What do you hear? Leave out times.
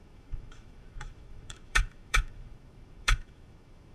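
Airsoft gunfire.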